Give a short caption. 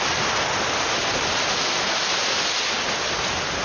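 Steady rush of water and wind from a Pogo 2 Mini 6.50 sailboat driving upwind through choppy seas in strong wind of about 15 m/s, its hull pushing through the waves and throwing spray.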